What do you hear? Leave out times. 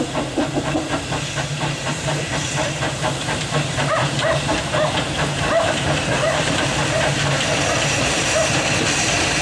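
GWR steam railmotor No. 93 pulling away: a steady steam hiss with evenly spaced exhaust beats that quicken as it gathers speed.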